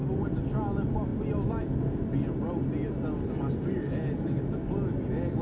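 Indistinct men's voices talking and calling out over a steady low background rumble.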